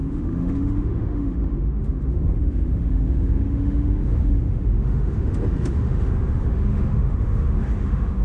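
A BMW 530d's 3.0-litre straight-six turbodiesel pulling the car away, heard from inside the cabin with the sunroof open. The engine note rises, dips about one and a half seconds in, then rises again until about halfway, under a heavy steady road and engine rumble.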